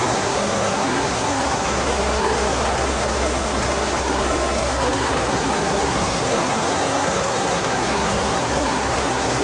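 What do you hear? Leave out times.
Loud, steady drone of a ship's engine-room machinery running: a dense, even noise over a low hum, with no distinct knocks or breaks.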